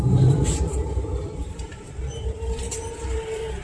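A motor vehicle's engine running nearby: a low rumble with a steady hum.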